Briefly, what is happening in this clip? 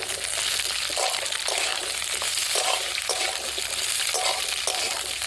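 Halved green hog plums frying in hot mustard oil in a metal wok, sizzling steadily.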